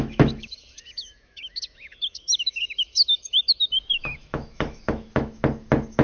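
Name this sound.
knocking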